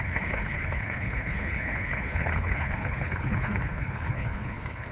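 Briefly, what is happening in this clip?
Car driving slowly, heard from inside: a steady low engine and tyre rumble with a steady higher hiss over it and a few faint ticks.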